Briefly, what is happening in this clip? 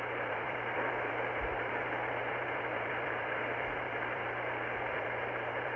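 Steady hiss of band noise from an Icom IC-R30 receiver on 27.385 MHz lower sideband, with a low steady hum underneath: an open CB sideband channel between transmissions.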